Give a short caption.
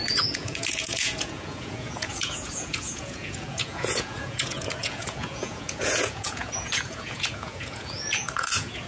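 Cooked crab shells being cracked and pulled apart by hand, with chewing, sucking and lip-smacking: irregular sharp cracks and clicks, bunched in clusters. A few faint bird chirps sound high above.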